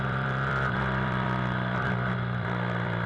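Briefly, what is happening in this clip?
BMW F800R's parallel-twin engine heard from an onboard camera while riding, its revs rising and falling through the bends, with wind rush.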